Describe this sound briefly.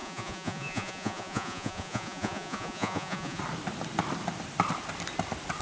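Hooves of a ridden horse clip-clopping on a paved road in a steady rhythm.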